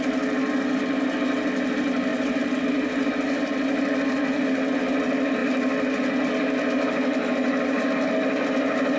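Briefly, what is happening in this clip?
Two LGB F7 garden-scale model diesel locomotives hauling a freight train: a steady motor-and-gear hum that grows louder as the train approaches.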